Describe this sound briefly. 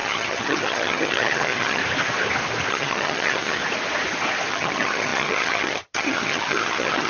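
Heavy rain falling steadily, a dense even hiss.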